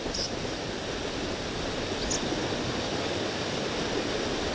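River water flowing steadily: an even rushing wash. A few brief, faint high chirps come and go over it.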